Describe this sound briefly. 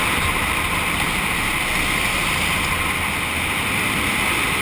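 Indoor go-kart running slowly on the cool-down lap, heard from a helmet camera as a steady hiss and rumble with no clear engine note.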